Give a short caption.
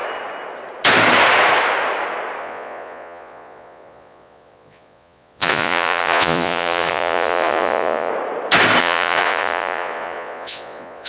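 Smith & Wesson 686 Plus .357 Magnum revolver fired in a slow string.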